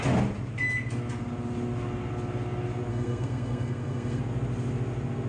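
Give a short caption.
Microwave oven being loaded and started: a few sharp clicks and knocks from the door.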